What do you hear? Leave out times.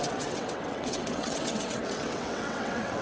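FTC robot's intake wheels and track conveyor running, drawing a glyph cube in and carrying it up through the robot, with a run of light clicks and rattles over steady background noise.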